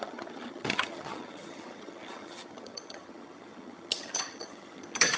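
Clicks and knocks of a brass doorknob being gripped and turned and the door latch working, with handling noise around it; the sharpest clicks come near the end.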